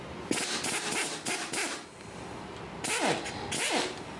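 Pneumatic impact wrench run in two bursts, about half a second in and again near three seconds, each a hissing, stuttering run that winds down in pitch as it stops; it is loosening rocker-shaft bolts.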